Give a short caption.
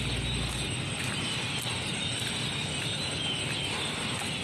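Steady, dense chirping of many birds together, high in pitch, with scattered light clicks.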